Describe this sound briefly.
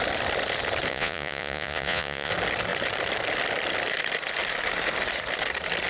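Lego freight train running on plastic track heard from on board: a steady electric motor whir with many small clicks and rattles from the wheels and track, growing slightly louder over the stretch.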